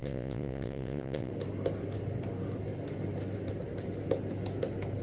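Zenith silvertip badger shaving brush working shaving-soap lather over a bearded face: a faint wet squishing with many small, irregular clicks and crackles.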